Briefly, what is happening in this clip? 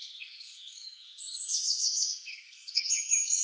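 Outdoor nature chorus of many high-pitched bird chirps and rapid trilling calls, dense and uneven throughout.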